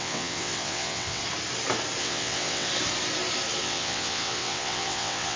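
Roomba robot vacuum running across a hardwood floor: a steady, even hiss with no change in pitch.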